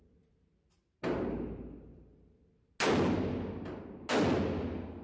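Three rifle shots from an AR-style rifle in an indoor range, each with a long echoing decay. The first comes about half a second in, and the other two come closer together in the second half.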